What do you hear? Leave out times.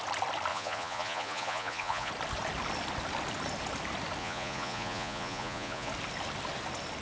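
Shallow stream water running and trickling over sand and stones, a steady rushing.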